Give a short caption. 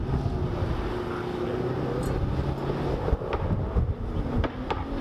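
Car engine revving hard again and again, its pitch rising and falling, with tyres screeching and spinning as the car drifts in tight donuts.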